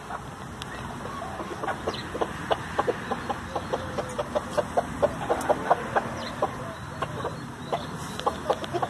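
Chickens clucking as they peck at a heap of fresh-cut grass: a rapid, irregular run of short clucks and pecking clicks, busiest around the middle.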